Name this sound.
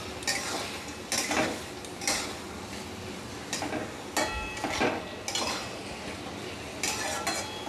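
spatula stirring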